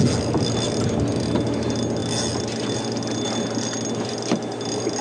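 Light spinning reel ticking and whirring under the strain of a hooked jack crevalle, with one short knock about four and a half seconds in.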